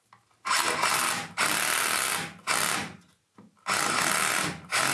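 Makita DHR171 18 V cordless SDS-plus hammer drill run with no load in five short trigger pulls of about a second each, its motor spinning up and stopping between pulls.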